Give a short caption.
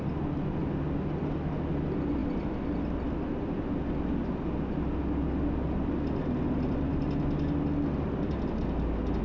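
Interior running sound of a Hino PDG-KV234N2 diesel city bus: steady engine and road rumble, with the engine note rising and falling as the bus drives along.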